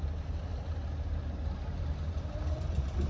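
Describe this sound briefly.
A large engine idling with a steady low rumble.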